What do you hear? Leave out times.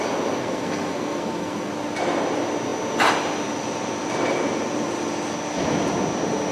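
Steady machinery hum from a perforated cable tray roll forming line on test.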